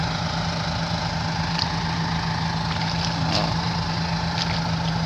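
Tractor engine running steadily with an even low drone as the tractor works a rotary tiller through flooded paddy mud.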